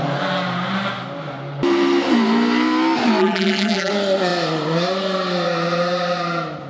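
Rally car's engine revving as it passes close, suddenly louder about one and a half seconds in; its pitch dips and climbs again, then the sound fades near the end.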